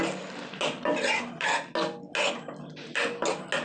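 Metal ladle stirring chole in a metal kadhai, scraping against the pan in a quick run of strokes, about two to three a second.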